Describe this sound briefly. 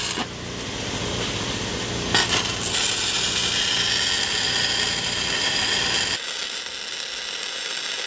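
Steel fabrication work cut together.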